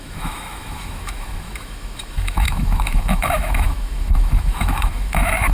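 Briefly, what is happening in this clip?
Low rumble and buffeting on a helmet-mounted camera's microphone as the motorcycle rolls slowly.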